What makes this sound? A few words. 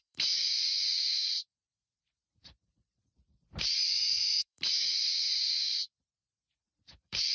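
meerkat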